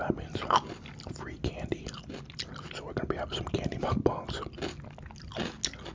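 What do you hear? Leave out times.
Close-miked chewing and biting of a bacon cheeseburger: soft, wet mouth sounds and smacks with irregular clicks.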